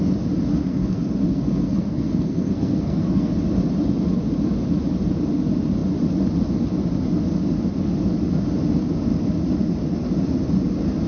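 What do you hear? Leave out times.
Steady, deep cabin noise of a jet airliner's engines at takeoff power, heard from inside the passenger cabin as the plane lifts off and climbs.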